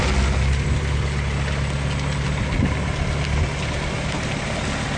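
The 1957 GAZ-21G Volga's 21B side-valve (flathead) inline four-cylinder engine idling steadily with a low, even hum. There are a couple of light knocks about halfway through.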